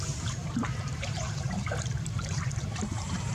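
Young long-tailed macaques swimming in a muddy pond, the water splashing and trickling around them, over a steady low rumble. One louder splash comes about half a second in.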